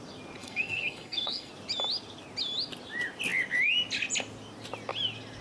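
A songbird singing faintly: a phrase of quick, curving whistled notes that starts about half a second in and runs for about four seconds, with a few short clicks among them.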